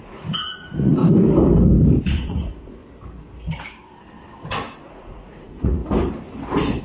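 Carpet fitters working the carpet edge along the skirting board by hand: irregular knocks, taps and scrapes of tools and carpet. A brief high ring about half a second in, and a heavier dull thud and shuffle around one and a half seconds in, the loudest sound.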